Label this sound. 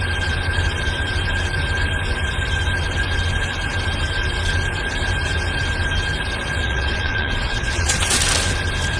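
tone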